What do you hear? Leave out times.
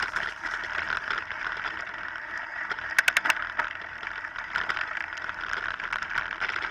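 Mountain bike riding over a dry, leaf-covered dirt trail.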